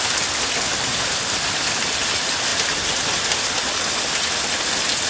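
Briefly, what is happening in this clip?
Heavy rain falling steadily onto standing floodwater and wet leaf litter: an even, dense hiss of drops hitting the water.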